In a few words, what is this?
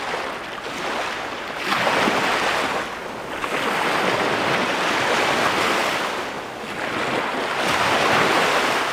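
waves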